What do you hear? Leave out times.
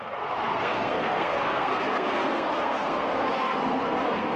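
Beriev Be-200ES amphibian flying past, its turbofan engines giving a high whistling whine that slides in pitch over a steady engine noise.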